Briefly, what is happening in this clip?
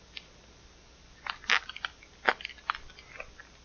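Packing tape and plastic air-packing wrap being cut and picked open with a small knife, giving irregular crinkles and crackles.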